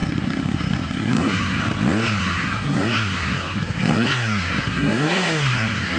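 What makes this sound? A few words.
motorcycle exhaust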